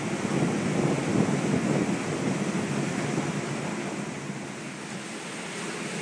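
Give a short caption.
Steady rushing and splashing of river water churned at the American Queen's stern paddle wheel.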